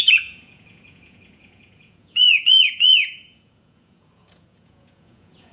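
Sooty-headed bulbul (kutilang) calling: a quick burst of sharp chirps right at the start, then three loud whistled notes, each rising and falling, about two and a half seconds in.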